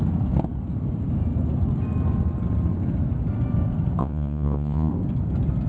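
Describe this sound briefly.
A procession of motorcycles, many of them cruisers and touring bikes, running at low speed as they ride past one after another, a steady dense low engine rumble. A few brief sharp knocks stand out over it.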